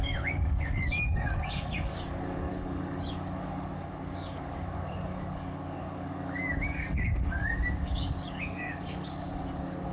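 Small birds chirping and twittering in short bursts of high notes, heard in two spells, over a steady low hum with a few brief low rumbles.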